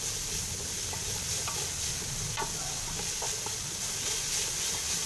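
Chopped vegetables (carrot, beans, cabbage, green peas) sizzling steadily in oil in a kadai as a spatula stirs them, with a light scrape or tap of the spatula on the pan now and then.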